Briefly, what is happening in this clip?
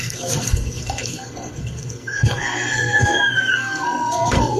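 A rooster crowing.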